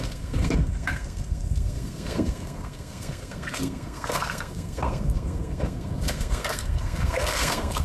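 Hands scooping dry white powder from a paper sack into a metal basin: irregular scrapes, rustles and light knocks, with some water sloshing in a basin.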